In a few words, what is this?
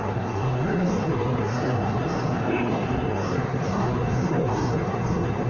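ambience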